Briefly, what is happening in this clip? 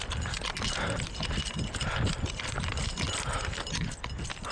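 Footsteps on a concrete path picked up close by a chest-mounted action camera: a run of rhythmic knocks, with rustling and scraping from the body and camera mount moving.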